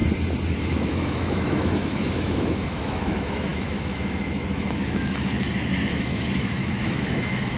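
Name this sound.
diesel locomotive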